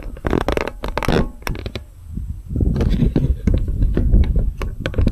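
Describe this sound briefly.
Close rustling and scraping with scattered clicks and knocks and a low rumble: clothing and handling right at the microphone. No angle grinder is running.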